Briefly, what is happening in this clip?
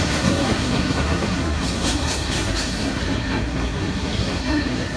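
A freight train rolling past: a steady rumble of steel wheels on rail.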